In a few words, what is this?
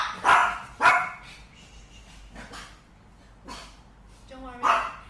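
dog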